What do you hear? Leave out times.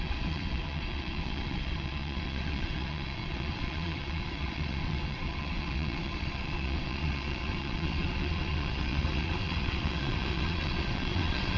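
Empty coal hopper cars of a freight train rolling by at a steady pace, a continuous rumble of wheels on rail.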